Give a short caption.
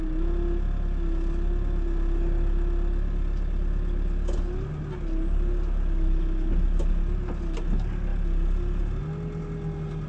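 Excavator's diesel engine and hydraulics running steadily under digging load, the engine note dipping and recovering several times, with a few short clanks.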